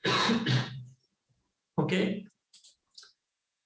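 A man coughing twice in quick succession, two sharp bursts about half a second apart.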